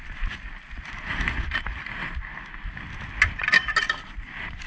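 Spinning reel being worked against a hooked fish that is pulling hard, giving a run of mechanical clicking and rasping. A quick cluster of sharp clicks comes about three and a half seconds in, over low bumps and rubbing from handling.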